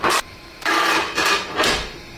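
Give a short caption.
Bambu Lab A1 Mini 3D printer with a Swapmod automatic plate-swap kit running its plate-change cycle: the motors drive the bed and swap mechanism in long noisy stretches, with repeated sharp clacks and knocks as build plates are pushed off and pulled in from the tray.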